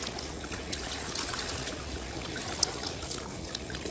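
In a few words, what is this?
water lapping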